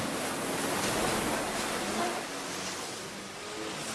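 Ocean surf and rushing water, with a low hum underneath from a rescue jet ski running through the waves.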